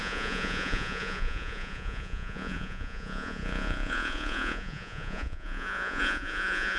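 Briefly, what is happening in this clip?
Motocross bike engine revving hard and easing off as the bike is ridden round a dirt track.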